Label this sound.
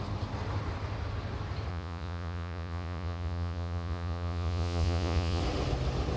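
diesel locomotive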